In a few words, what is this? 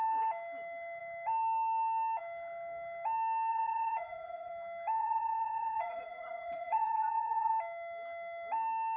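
crossing alarm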